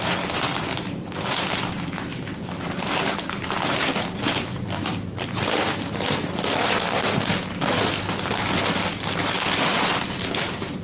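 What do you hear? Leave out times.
Plastic courier pouch and the saree's clear plastic wrapping crinkling and rustling in irregular bursts as they are cut open with scissors and handled.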